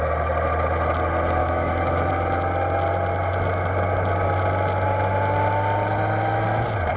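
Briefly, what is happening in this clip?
Yamaha FJR1300's inline-four engine pulling away and accelerating.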